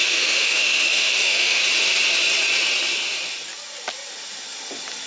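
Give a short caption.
Steam locomotive letting off steam.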